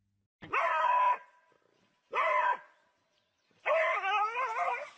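A dog yelping and crying out in four high, wavering cries about a second apart, the first starting about half a second in and the third the longest.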